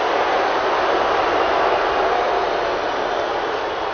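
Large arena crowd making steady crowd noise, a continuous wash of many voices with no single voice standing out, easing slightly toward the end.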